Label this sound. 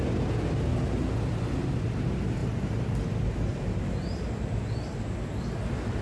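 road traffic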